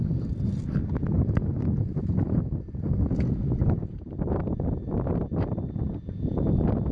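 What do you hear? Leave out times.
Wind buffeting the microphone in gusts, a loud low rumble that rises and falls, with a few light clicks from handling.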